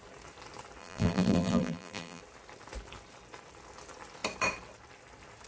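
Braised beef short ribs and vegetables simmering in an open pan, a faint steady bubbling. A clatter of cookware comes about a second in, and a sharp knock comes about four and a half seconds in.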